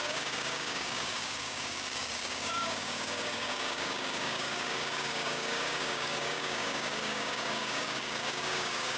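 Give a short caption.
Polaris RZR side-by-side's engine running and revving up and down as it crawls through a creek bed, its pitch rising and falling over a steady rush of noise.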